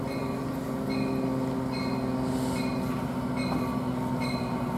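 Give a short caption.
Diesel train drawing near and growing louder.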